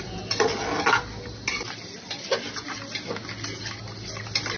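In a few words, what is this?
kitchen utensils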